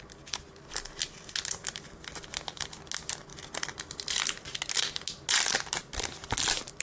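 Foil wrapper of a 2021-22 Upper Deck Series 2 hockey card pack crinkling in the hands, then torn open with louder rips in the last couple of seconds.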